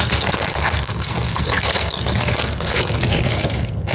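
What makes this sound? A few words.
card pack wrapper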